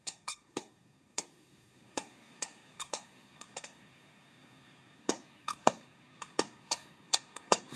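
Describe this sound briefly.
Shih Tzu chewing a plush squeaky toy.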